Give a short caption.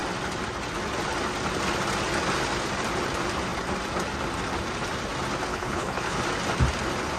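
Heavy thunderstorm rain beating steadily on a car's windshield and body, heard from inside the car.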